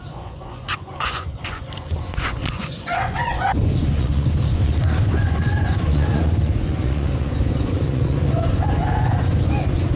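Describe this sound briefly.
A rooster crowing several times in the background.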